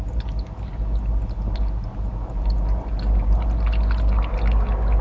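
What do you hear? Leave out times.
A cat drinking from an electric pet water fountain: water trickling and splashing, with small lapping ticks.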